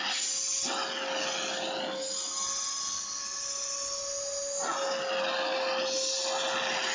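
Vacuum cleaner running with a steady motor whine while its hose nozzle is worked over a cat's fur; the rush of suction air swells and drops several times as the nozzle presses into the fur and lifts off.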